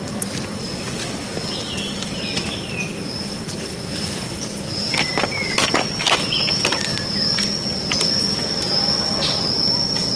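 A steady, high-pitched insect trill, like a cricket or cicada, with scattered clicks and scuffs that bunch together about halfway through.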